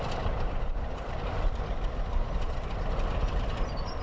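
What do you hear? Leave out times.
Class 33 diesel locomotive 33109 approaching with its train.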